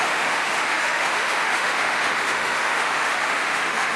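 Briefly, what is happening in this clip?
Large concert audience applauding.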